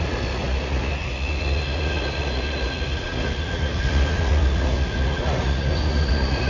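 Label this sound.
freight train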